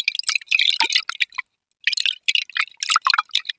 Sound effects > Objects / House appliances
Masonjar Shake 2 Texture
Shaking a 500ml glass mason jar half filled with water, recorded with an AKG C414 XLII microphone.
mason-jar, splash, trickle